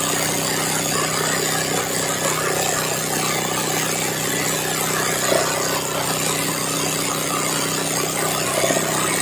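Sewing machine running at a steady speed, its needle stitching free-motion embroidery through the fabric, with an even hum that does not change.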